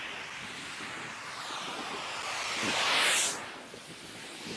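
Steady rush of wind and snow hiss as snowboards slide down a groomed run through snow-gun spray, swelling to a loud swoosh about three seconds in.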